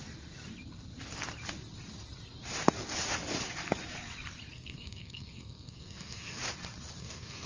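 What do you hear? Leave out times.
Insects chirring steadily at a high pitch, with short repeated chirps, and brief rustles and snaps of plants being brushed while walking through leafy chili bushes.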